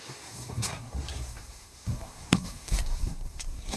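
Handling and movement noises in a small room: rustling, a low rumble and a few sharp knocks and clicks, as a person sits down in a desk chair close to the camera.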